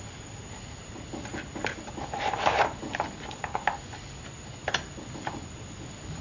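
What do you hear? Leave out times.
Scattered plastic clicks, taps and rattles of a Husqvarna 323L string trimmer's engine cover and parts being handled and fitted back on by hand.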